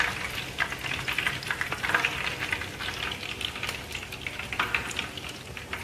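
Batter-coated chicken wing frying in hot oil in a frying pan: a dense, steady crackle and sizzle that grows fainter toward the end.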